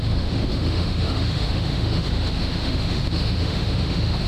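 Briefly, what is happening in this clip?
Ferry's engine running with a steady low rumble under the rushing wash of its propeller wake, with wind buffeting the microphone.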